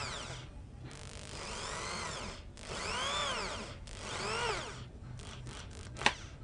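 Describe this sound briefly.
Corded electric drill boring a hole through thin brass sheet, run in a series of bursts.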